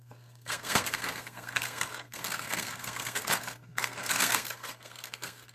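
Crackling, crinkling rustle of a paper bag being rummaged through, together with a plastic toy capsule being worked open, with a sharp click about a second in; the rustling stops shortly before the end.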